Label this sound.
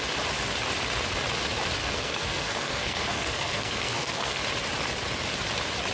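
rain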